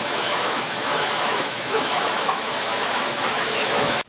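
Vacuum cleaner running steadily, cutting off abruptly near the end.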